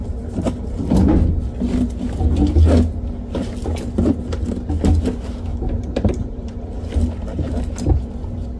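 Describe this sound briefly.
Scattered small clicks and knocks over a steady low hum.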